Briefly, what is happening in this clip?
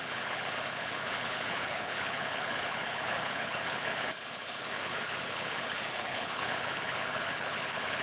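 Railway track tamper's engine and hydraulics running steadily and loudly while the machine stands on its own jack legs to unload itself from a lorry.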